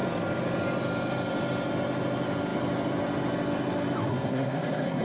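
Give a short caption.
Denford Novamill CNC milling machine running steadily while a fine end mill cuts into a brass strip.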